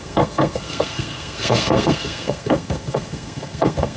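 Water brush tapping and scraping in a small ceramic dish while mixing white gouache: a string of light, irregular clicks and taps.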